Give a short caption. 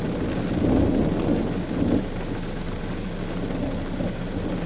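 Thunder rumbling over steady rain.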